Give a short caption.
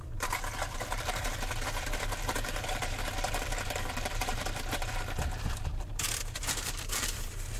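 Car engine and road noise heard from inside the cabin.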